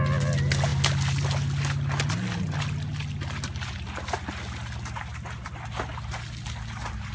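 Rebuilt 454 big-block Chevy V8 in a tunnel-hull boat idling low and steady and getting quieter, with a short rise and fall in engine pitch about two seconds in. Water laps and trickles against the hull in quick small splashes.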